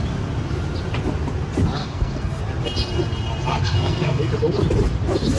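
Steady low rumble of an idling delivery van engine, with a few short knocks as parcel boxes are handled and a faint high tone for about a second near the middle.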